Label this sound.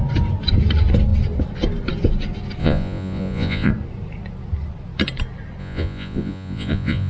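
screwdriver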